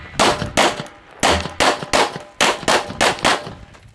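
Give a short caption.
Pistol fired in rapid strings.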